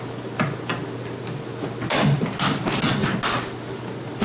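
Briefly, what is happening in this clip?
Irregular sharp clicks and taps, coming singly and in small clusters.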